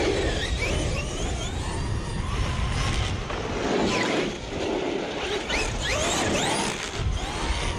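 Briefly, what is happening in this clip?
Traxxas XRT 8S brushless RC truck driving on asphalt in repeated throttle bursts: its motor and drivetrain whine rises and falls in pitch several times, with tyre noise on the pavement.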